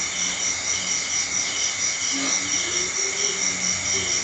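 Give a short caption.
Crickets chirping in a steady, rapidly pulsing chorus, with a steady high whine beneath.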